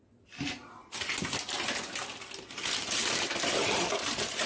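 Metallic clinking and rattling as a steel-rimmed glass lid and a stainless steel casserole are handled and the lid is set on the pot.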